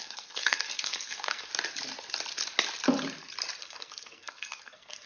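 A glass-and-tin cocktail shaker being shaken hard, the liquid sloshing and rattling inside. About two and a half seconds in, one knock as the shaker is broken apart and set down, then a few light clinks of handling.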